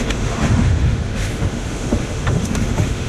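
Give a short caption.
Wind buffeting the microphone with a steady low rumble, broken by a few sharp knocks and clicks of handling as a caught fish is swung into a small boat.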